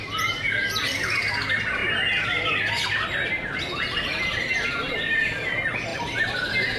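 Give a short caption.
White-rumped shamas singing in a songbird contest: a dense, overlapping tangle of fast whistles, chatters and squawks from several birds at once, with no pause.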